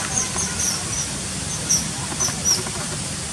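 Small bird chirping in short, high notes, several a second, over a steady outdoor background.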